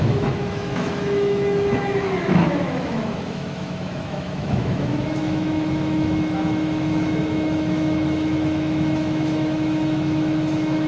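Hitech servo injection moulding machine running through a bucket-moulding cycle: a steady whine over a machine hum that falls in pitch and fades about two and a half seconds in, then a lower steady whine that comes in about four and a half seconds in and holds.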